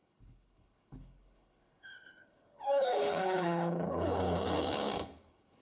Soundscapes > Indoors
Creaking wooden door v12
Door, Room, Wooden